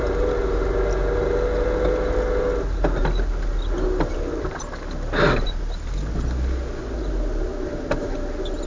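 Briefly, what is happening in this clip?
Car engine running at low speed with steady road rumble as the car drives a rough road.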